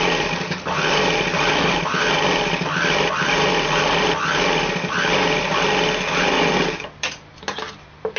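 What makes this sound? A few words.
sewing machine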